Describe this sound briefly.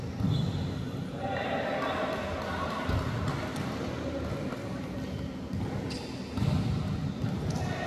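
Volleyball rally in a large echoing sports hall: the ball is struck and hit again and again with sharp thuds.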